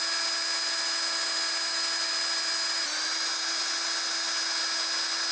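AEG cordless drill running at steady speed, boring a screw hole into a fibreglass boat transom through the gel coat, with a continuous whine. Its pitch dips slightly about two and a half seconds in.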